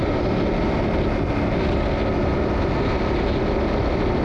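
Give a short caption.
Yamaha Ténéré 700's 689 cc parallel-twin engine running steadily at highway speed under a broad rush of wind and road noise.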